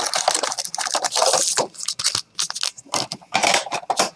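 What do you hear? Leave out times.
Plastic wrapping crinkling and cardboard rustling in quick, uneven bursts as a sealed box of trading cards is unwrapped and opened.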